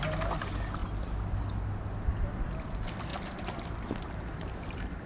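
Light water splashing and trickling, with a few short, soft knocks scattered through it.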